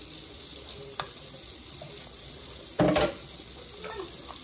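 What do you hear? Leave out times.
Kitchen faucet running steadily into a sink.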